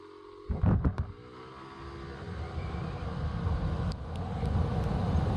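Yamaha Aerox 155 scooter with a Speedtuner V2 CVT pulley set, its single-cylinder engine running steadily at first. A few sharp knocks come about a second in. It then pulls away hard on a top-speed run, engine and wind noise building steadily as it gathers speed.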